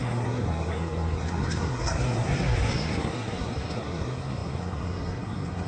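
Motor vehicle engine running steadily close by, a low hum, with road traffic noise that swells louder about two to three seconds in.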